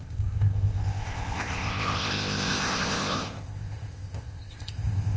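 Subaru Outback's boxer engine revving hard as the stuck wagon's wheels spin in mud, trying to climb out of a mud hole. It runs for about three seconds, eases off, then revs up again near the end. A short knock comes just before the first rev.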